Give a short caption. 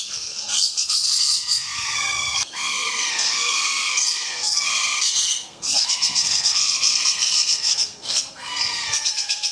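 Swainson's lorikeets chattering and screeching continuously in a shrill, rapid din.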